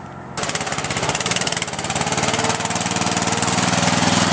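Briggs & Stratton 16.5 hp single-cylinder engine of a modified Craftsman lawn tractor, running steadily as the tractor is driven. It starts abruptly about half a second in and grows gradually louder.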